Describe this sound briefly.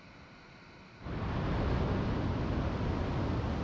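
Ocean surf breaking and washing on a sandy beach, with wind rumbling on the microphone.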